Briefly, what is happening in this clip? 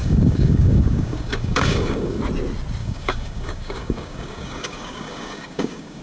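Skateboard wheels rolling on concrete.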